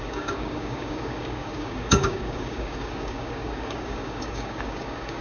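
Small scattered metallic clicks and ticks of screws being handled and started into the metal resin vat's frame with a small screwdriver, with one sharper click about two seconds in.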